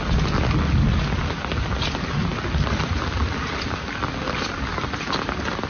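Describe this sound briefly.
Heavy rain falling steadily, with many sharp drop ticks over an even hiss.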